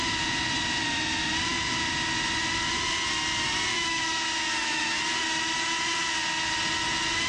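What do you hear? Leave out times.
GEPRC CineLog 35 cinewhoop FPV drone's motors and ducted 3.5-inch propellers whining steadily, the pitch wavering slightly up and down with throttle, over a low rumbling noise.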